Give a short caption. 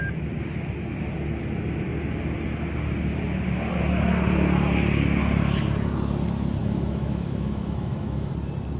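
A motor vehicle driving past.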